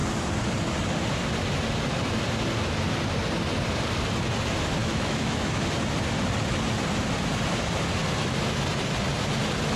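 Water pouring over a weir and churning through rapids below it: a steady, even rushing noise.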